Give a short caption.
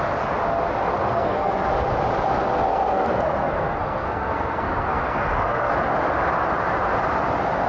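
Steady motorway traffic noise: tyre roar and engines of lorries and cars going by at speed, swelling and easing slightly as vehicles pass.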